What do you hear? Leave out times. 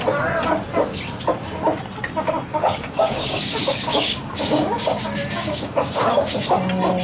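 Flock of domestic chickens clucking as they feed, with frequent sharp taps of pecking and a few stretches of hissy rustling.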